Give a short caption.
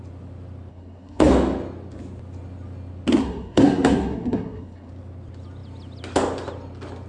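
Dough being slapped down and kneaded by hand on a floured wooden table.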